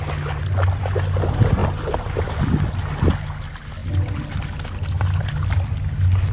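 A dog wading through shallow water, its paws making repeated small splashes at an uneven pace over a steady low rumble.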